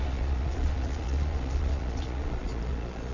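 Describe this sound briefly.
Scania K440 coach's rear-mounted six-cylinder diesel engine heard from inside the passenger cabin, a steady low drone as the double-decker pulls away from the bay and rolls slowly through the terminal.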